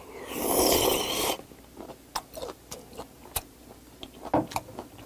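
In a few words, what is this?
slurping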